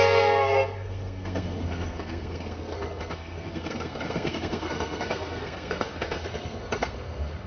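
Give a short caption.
Diesel train horns sounding long multi-note blasts, with the low rumble and wheel noise of a passing train between them.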